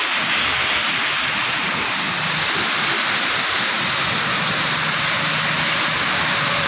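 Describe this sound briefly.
Heavy rain pouring on a flooded road, with vehicle tyres swishing through the standing water: a steady, even hiss.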